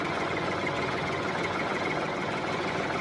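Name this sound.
engine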